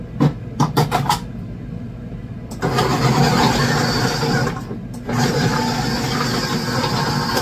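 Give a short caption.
Electric food processor shredding zucchini on a medium shredding disc.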